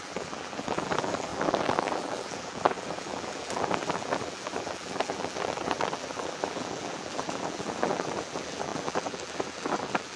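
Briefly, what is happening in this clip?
Splashing, crackling water noise from a fishing boat's hull and wake moving through the harbour, swelling and easing irregularly.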